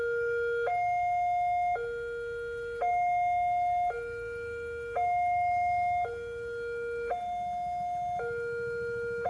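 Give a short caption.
Railway level-crossing warning siren sounding a two-tone hi-lo alarm.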